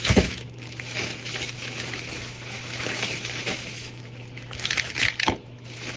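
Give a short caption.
Clear plastic grocery bag rustling and crinkling in irregular bursts as groceries are taken out of it, with a few sharp knocks of items being handled.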